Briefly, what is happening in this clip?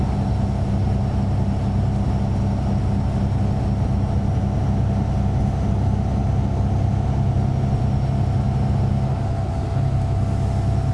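Van Hool AG300 bus with its DAF PR228S six-cylinder diesel engine running, heard as a steady low drone inside the passenger cabin.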